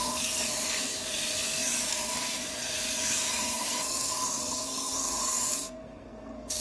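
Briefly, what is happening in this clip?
Sandpaper pressed against a wooden workpiece spinning on a wood lathe: a steady rubbing hiss over the lathe's motor hum.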